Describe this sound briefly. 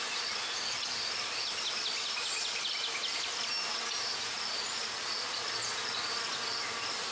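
Graphite pencil scratching on paper in runs of quick short strokes as an eye is shaded and its lashes drawn, over a steady high-pitched pulsing buzz.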